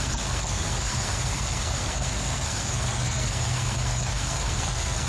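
Steady outdoor ambience of water running over a shallow creek riffle, with a thin, steady high insect note above it and a low rumble underneath.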